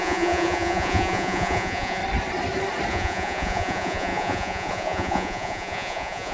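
Electric multiple unit train moving away along the track: steady whining tones from its traction equipment over the rumble and occasional knocks of wheels on rail, slowly fading as it draws off. The lowest whine stops about a second in.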